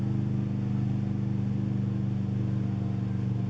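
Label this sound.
boat engine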